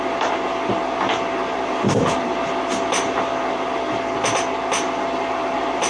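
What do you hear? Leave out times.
Two cats play-fighting on a desk: scuffling.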